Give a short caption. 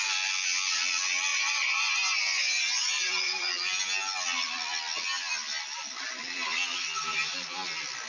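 Dremel rotary tool with a cutting disc running at high speed and cutting into a section of Kato Unitrack: a steady high whine over a grinding hiss, its pitch wavering as the disc bites.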